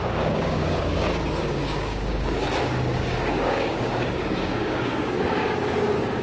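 Lockheed C-121C Super Constellation flying low past, its four Wright R-3350 turbo-compound radial piston engines and propellers giving a steady, loud drone as it passes and banks away.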